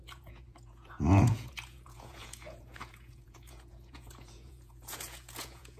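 A man biting into and chewing a sub sandwich close to the microphone, with small wet clicks and soft crunches of bread and lettuce. One short, loud, low vocal sound comes about one and a half seconds in.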